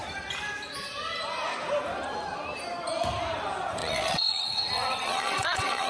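Basketball game on a hardwood gym floor: the ball bouncing and sneakers squeaking on the court, echoing in the hall over crowd voices, with a louder squeak and knock near the end.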